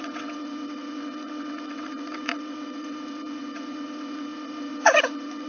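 A steady low electrical hum under faint ticks and clicks as the small metal reversing unit of a model locomotive is handled. A short squeak comes near the end.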